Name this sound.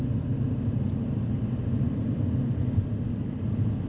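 car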